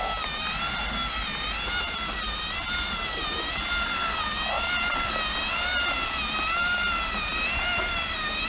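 Magnorail drive motor and its gearing running with a steady whine whose pitch wavers up and down in a slow, even cycle. This is a persistent noise that wrapping the motor in cloth, packing foam around the motor and cogs, and oiling the motor with WD-40 have not cured.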